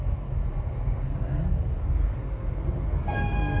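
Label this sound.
traffic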